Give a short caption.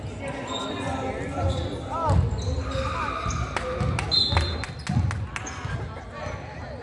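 A basketball dribbled and bouncing on a hardwood gym floor, with players and spectators calling out over it, echoing in the gym.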